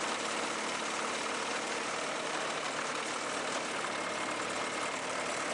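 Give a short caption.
Wood-Mizer LT40 Super Hydraulic portable sawmill's engine running steadily while the log is handled on the bed.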